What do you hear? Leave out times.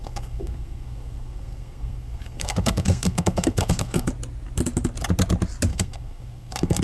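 Typing on a computer keyboard.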